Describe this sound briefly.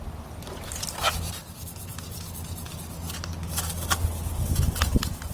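A hand rubbing over a plastic car door handle.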